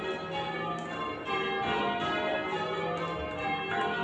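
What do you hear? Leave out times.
Church bells being change-rung in a tower, heard from the ringing chamber below: a continuous, even run of overlapping bell strikes, one bell after another.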